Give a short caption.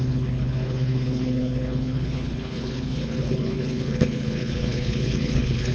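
Wright Stander stand-on commercial mower running at full throttle while cutting grass.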